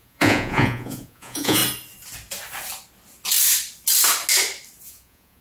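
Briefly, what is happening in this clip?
Plastic nozzles, metal extension tubes and the ribbed suction hose of a Parkside wet and dry vacuum being handled and clipped into the storage holders on the vacuum's body: irregular knocks, clacks and rustles, with a few louder clacks among them. The vacuum itself is not running.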